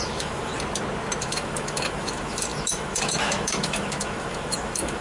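Light metallic clicks and taps of wrenches being fitted onto the brass gas-line fitting of a grill, scattered through, with a quick cluster of louder clicks about two and a half seconds in.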